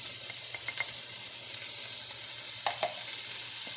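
Minced meat frying in ghee in a nonstick pan: a steady sizzle, with one light knock about three seconds in.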